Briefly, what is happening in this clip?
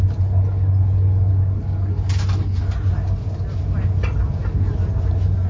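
Steady low rumble of a moving passenger vehicle heard from inside the cabin.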